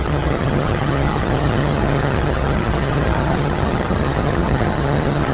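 Ferry's engines running steadily as the ship gets under way: a continuous heavy rumble with a low throb pulsing about five times a second, heard from the open deck.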